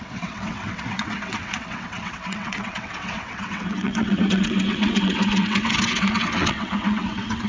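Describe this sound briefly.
N gauge model trains running on the track.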